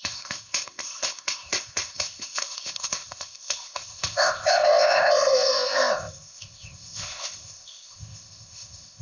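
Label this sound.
rooster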